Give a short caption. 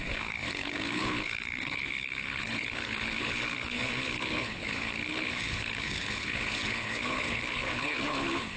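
Dirt bike engine heard from on the bike, revving up and down over and over as it is ridden across sand dunes.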